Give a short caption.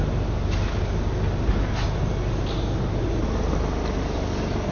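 Steady low hum of a workshop room.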